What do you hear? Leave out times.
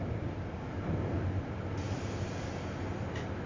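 DMH17 diesel engine of a Kanto Railway KiHa 310 railcar running with a steady low hum, heard from inside the car.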